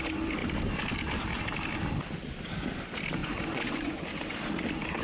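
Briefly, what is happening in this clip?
Mountain bike descending a dirt trail: knobby tyres rolling over clay and roots, with a continual rattle of chain and frame and frequent sharp knocks over bumps.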